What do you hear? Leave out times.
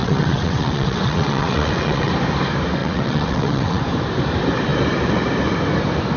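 GO Transit bilevel passenger coaches rolling past close by, their wheels clattering on the rails in repeated louder bursts.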